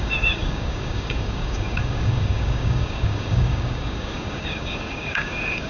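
Outdoor amateur soccer game: faint distant shouts over a low rumble, with a few light knocks and one sharp smack a little before the end, the loudest sound.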